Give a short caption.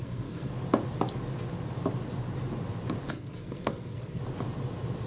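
Steel tweezers clicking and tapping against the small metal levers and springs of a Synchro-Compur leaf shutter as it is worked on by hand: scattered light metallic clicks, about a dozen.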